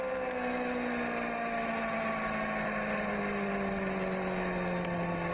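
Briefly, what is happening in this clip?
Kawasaki Ninja ZX-14 inline-four sportbike engine under track riding, its pitch rising and falling smoothly as the rider accelerates and rolls off through the corners.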